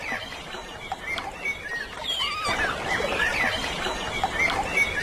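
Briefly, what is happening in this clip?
Birdsong ambience: many small birds chirping and calling.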